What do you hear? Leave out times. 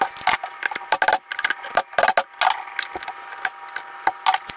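Hard plastic being chiseled and snapped away: the mounting tabs inside a plastic jump-starter case cut off so a transformer will fit. One sharp click.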